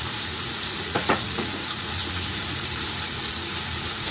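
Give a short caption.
Chicken, peppers and onion sizzling in a frying pan: a steady hiss.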